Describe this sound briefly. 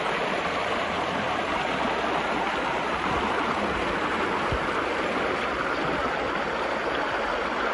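Water rushing over rocks in a waterfall stream, a steady unbroken rush.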